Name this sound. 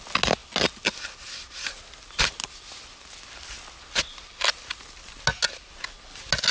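shovel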